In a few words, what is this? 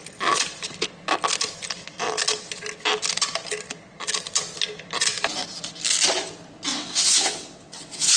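tap water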